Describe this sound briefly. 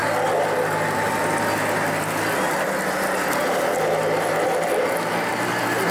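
1:16 scale radio-controlled model tank driving over sand: a steady engine-like drone with a light mechanical whine from its drive.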